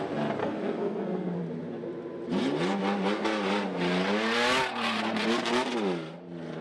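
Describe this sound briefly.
Engines of modified off-road 4x4 race vehicles revving again and again, each rev rising in pitch and falling back.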